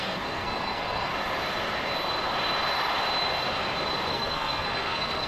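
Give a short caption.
Jet engines of an Air China Airbus A330-300 at takeoff thrust.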